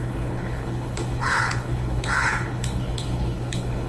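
Computer mouse clicking now and then over a steady low electrical hum, with two short harsh sounds about a second apart near the middle.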